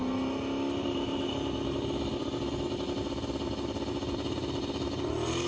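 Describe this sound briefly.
Drag race car engine at full throttle making a pass down the strip, its note climbing slightly.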